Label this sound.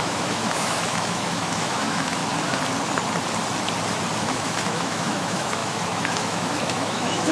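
ambience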